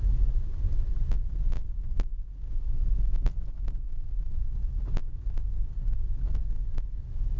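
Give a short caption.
Car cabin noise while driving on a wet road: a loud, steady low rumble, with many short sharp taps scattered through it.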